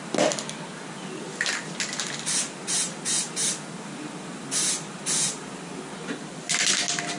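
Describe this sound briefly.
Aerosol spray-paint can hissing in short bursts with brief pauses between them.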